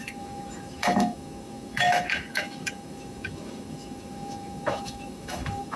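Light clicks and two sharper knocks, about one and two seconds in, the second the louder: eggs being cracked against a stainless steel mixer bowl.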